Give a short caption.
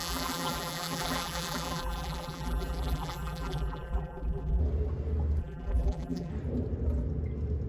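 Commercial toilet with a sensor-operated flushometer valve flushing.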